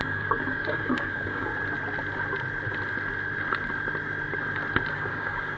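Underwater sound picked up while filming a coral reef: faint scattered clicks and crackles over a steady low hum and a thin, constant high whine.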